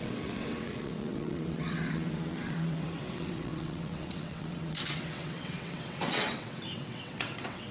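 Lathe running with a steady low hum. A few short, sharp metallic clinks come about five and six and a half seconds in.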